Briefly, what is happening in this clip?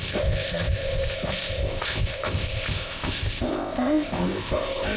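Diced onion and garlic sizzling in hot oil in a skillet, with a wooden spoon stirring and clicking against the pan.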